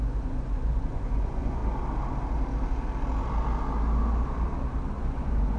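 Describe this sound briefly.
A car engine idling, heard from inside the cabin as a steady low hum.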